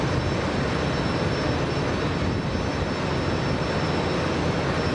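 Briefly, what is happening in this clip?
Steady, unchanging drone of a boat engine running under way, mixed with an even rushing noise.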